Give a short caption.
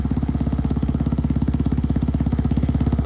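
Motocross dirt bike engine idling steadily close by.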